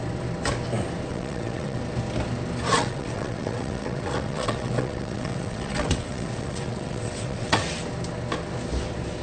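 Scattered light clicks and knocks of hands handling the opened plastic-and-metal housing of a tourniquet machine, its hinged front panel and internal parts, about four or five separate knocks, over a steady low hum.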